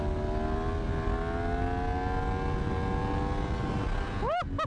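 Yamaha MT-10's crossplane inline-four engine pulling steadily through a gear, its pitch slowly rising, with wind rumbling on the microphone. Near the end the engine briefly drops away, then revs up sharply in several quick throttle blips.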